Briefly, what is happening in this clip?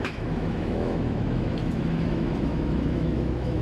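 A motor runs steadily in the workshop, with a few sharp metallic clicks and clinks as steel calipers are handled against a bare cylinder block.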